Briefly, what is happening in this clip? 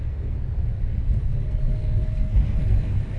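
Car driving on a rain-soaked highway, heard from inside the cabin: a steady low rumble of tyres and engine with a hiss from the wet road.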